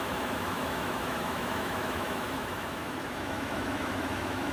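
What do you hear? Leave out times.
Steady rushing cabin noise inside the cockpit of a Cessna Citation CJ3 business jet in cruise: airflow and engine noise with no changes.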